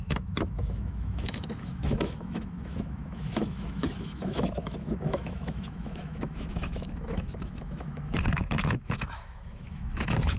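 Clicks and scrapes of plastic quick-release clamps and fuel hoses being worked loose from a diesel fuel filter, with two louder bursts of scraping and rattling near the end, over a steady low rumble.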